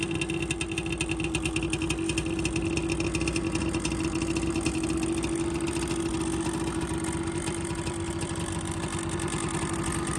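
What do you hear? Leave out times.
1986 Yamaha Tri-Z 250's two-stroke single-cylinder engine idling steadily.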